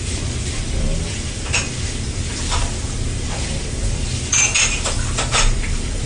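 A few light clicks and clinks over a steady low hum, single ones about two and three seconds in and a quick cluster about four and a half to six seconds in.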